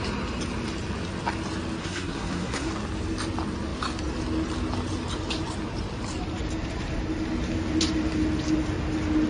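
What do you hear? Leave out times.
Diesel engines of large passenger coaches running as the buses pull slowly through a stop: a steady low drone with engine notes that come and go.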